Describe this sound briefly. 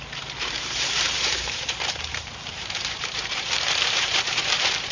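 60 lb paper bags of dry concrete mix being shaken and emptied into a wheelbarrow: bag paper crackling and crinkling over the rush of dry mix pouring out, in repeated surges.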